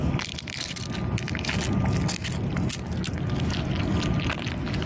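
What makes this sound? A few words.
cat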